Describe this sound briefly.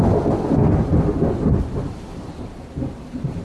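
Thunder rolling in a night thunderstorm.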